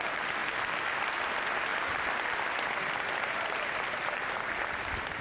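Audience applauding: a dense, steady clapping that eases off near the end.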